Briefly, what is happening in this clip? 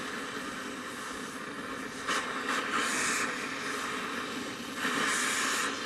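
Oxy-acetylene cutting torch running with a steady, loud hiss as it plays on a stainless steel compressor mounting bolt, which the torch cannot cut.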